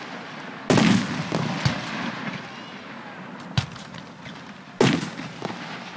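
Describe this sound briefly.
Aerial fireworks shells bursting.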